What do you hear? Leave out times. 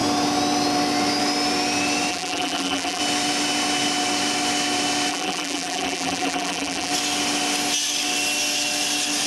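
Twin-spindle CNC router running with its dust-extraction hoses drawing air.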